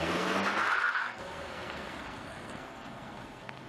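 SUV pulling away: its engine rises in pitch as it accelerates for about a second, then the sound drops and fades as the car drives off.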